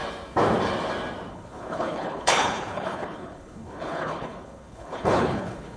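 Experimental percussion: three sharp struck sounds, about two to three seconds apart, each dying away over a second or so, with softer scraping swells in between.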